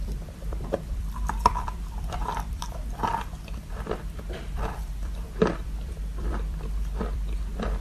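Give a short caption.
A mouthful of chalk chewed close to the microphone: irregular crisp crunches.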